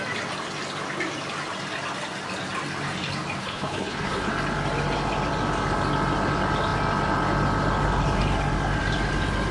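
Outdoor unit (condenser) of a National CU-551LJ half-ton mini-split air conditioner running: a steady fan whoosh over compressor hum. About four seconds in it grows louder, with a deeper hum and a steady whine. The owner says its running tone has risen since about 2015.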